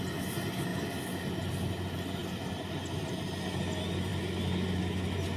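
Kubota DC-70 rice combine harvester's diesel engine running steadily while cutting rice: a constant low drone with a steady hum.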